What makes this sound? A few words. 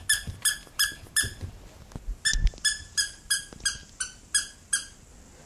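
squeaky toy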